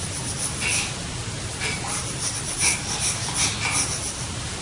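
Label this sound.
crayon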